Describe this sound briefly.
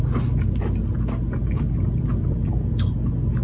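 Close-up eating sounds of a man biting and chewing breaded chicken tenders with mashed potatoes and gravy: many small irregular mouth clicks and smacks over a faint low hum.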